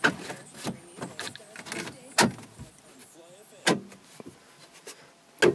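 A PT Cruiser's plastic dash bezel being pressed and snapped into place by hand. A smaller knock comes near the start, then three sharp snaps about a second and a half apart, with small plastic clicks between them.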